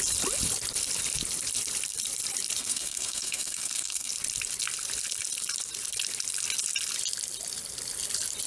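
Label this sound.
running water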